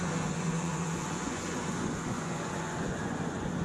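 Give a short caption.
Kubota M6040SU tractor's diesel engine running steadily under load as it pulls a rotary tiller through wet paddy mud.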